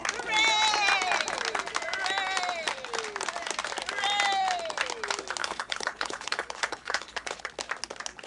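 A small crowd clapping, with voices cheering over it: three long calls, each falling in pitch, in the first half, and the clapping thinning out toward the end.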